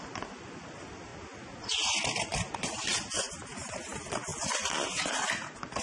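Folded paper leaflet rustling and crackling as it is unfolded and turned over in the hands, starting about one and a half seconds in.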